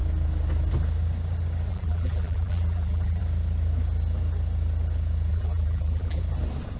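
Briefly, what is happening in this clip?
Motorboat engine running steadily, heard on board as a low drone.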